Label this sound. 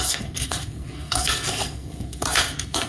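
spoon and bowl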